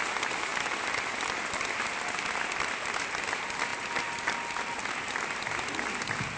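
Concert audience applauding steadily and loudly, with one brief high rising call cutting through at the very start.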